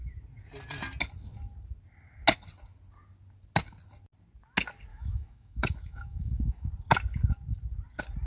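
A series of sharp strikes, one roughly every second, beginning about two seconds in, over a steady low rumble.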